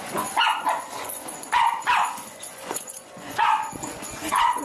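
Dog barking in play, about five or six short, sharp barks at uneven intervals.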